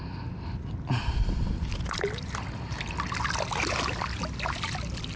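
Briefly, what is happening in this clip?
Calm seawater sloshing and trickling around someone standing in it.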